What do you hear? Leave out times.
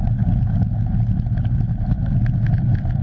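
Mountain bike rolling fast over a muddy, leaf-covered forest trail, picked up by a bike-mounted action camera.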